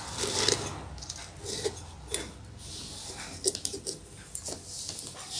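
Dry coconut fibre (coir) crackling and rustling as it is stuffed by hand into the opening of a clay pot, in irregular scratchy bursts.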